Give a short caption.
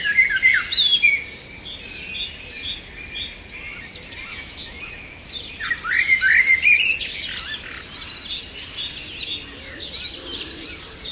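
Several songbirds singing at once, overlapping chirps, slurred whistles and quick trills.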